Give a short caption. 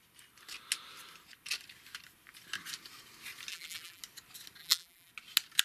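Plastic parts of a Generation Toy Gravity Builder Mixer Truck transforming robot figure clicking and rubbing as they are turned and pushed into place by hand. Small irregular clicks throughout.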